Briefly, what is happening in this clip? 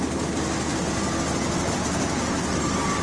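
Rice combine harvester running while cutting a crop: a loud, steady mechanical din from the engine and the turning reel, cutter bar and auger.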